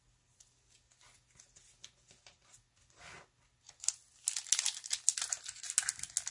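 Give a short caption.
Wrapper of a 1992 Fleer Ultra Series 2 baseball card pack being torn open and crinkled. A few faint clicks come first.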